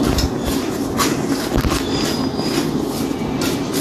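Hand mixing dry flour in a stainless steel bowl: faint rustling and scraping with scattered light taps, and a sharper double knock about one and a half seconds in.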